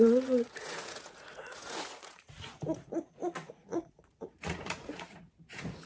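Clear plastic bag around a soft gift crinkling as it is handled, in two spells of rustling, with laughter between them.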